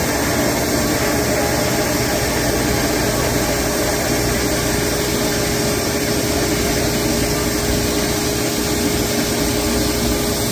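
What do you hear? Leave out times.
Wood-Mizer LX250 electric band sawmill running steadily, its band blade sawing through a large horse chestnut log.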